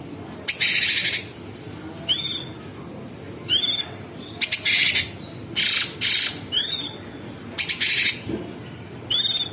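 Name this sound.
leafbird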